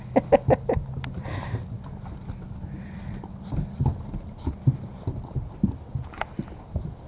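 Labrador puppies' paws and claws tapping and scuffing on wooden deck boards as they move about: an irregular scatter of light taps and knocks, busiest about half a second to half a second in.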